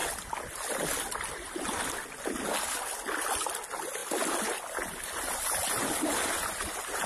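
Muddy floodwater sloshing and splashing in repeated, irregular swishes as someone wades through water standing on a dirt path, with a dog swimming and wading alongside.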